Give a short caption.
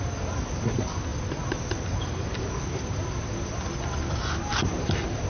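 A cleaver knocks sharply on a wooden chopping board as it cuts bell peppers: a dozen or so single knocks at uneven intervals. Under them runs a steady high-pitched insect drone.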